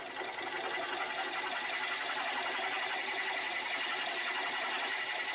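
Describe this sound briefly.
Bowl gouge making a shear pull cut on a winged kiln-dried pine blank spinning on a lathe: a steady, rapid, even chatter, since the gouge cuts air for much of each turn.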